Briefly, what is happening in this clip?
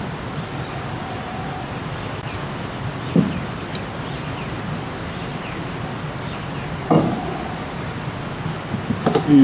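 Insects droning in one steady high tone, with about a dozen sharp knocks and clinks of dishes and a serving spoon on a table scattered through it.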